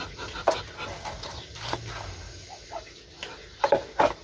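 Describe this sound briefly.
A small scoop scraping and knocking leftover wet mash out of a poultry feed bowl, in short scattered scrapes and clicks.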